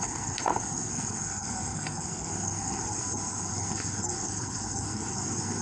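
Steady high-pitched chorus of insects in the summer outdoors, with one brief short sound a little under a second in.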